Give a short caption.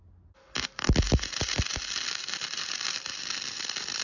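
Flux-core wire-feed welder arc crackling and hissing while tacking a hinge bracket onto a steel bed-rail frame.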